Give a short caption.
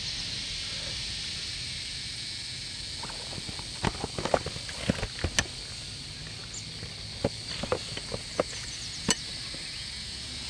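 Sharp clicks and knocks of a Helinox Table M folding camp table being assembled, its frame poles and top rails being fitted into place.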